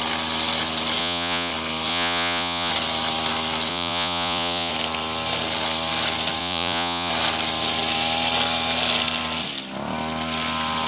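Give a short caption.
Brush cutter engine running at high speed, its nylon trimmer line cutting short grass.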